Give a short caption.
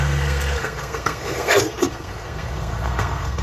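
A low steady hum.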